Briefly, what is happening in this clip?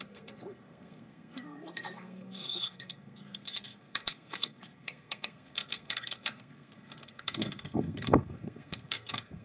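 Irregular metallic clicks and clinks of a hand wrench working the lug nuts onto a car wheel's studs.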